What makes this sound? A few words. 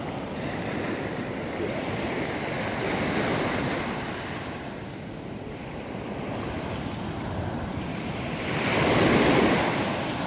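surf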